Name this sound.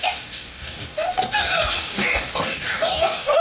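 child laughing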